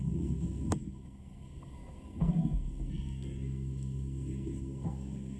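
A domestic cat meowing, with one clear meow about three seconds in, over a steady low hum. A sharp click sounds about a second in.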